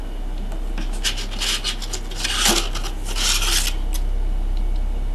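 Rustling and scraping of cardboard and paper as hands rummage through an opened cardboard shipping box, in two bouts about one and two seconds in, over a steady low hum.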